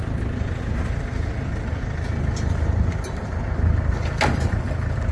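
A motor vehicle's engine running steadily at low revs, a continuous low rumble. A single sharp click sounds about four seconds in.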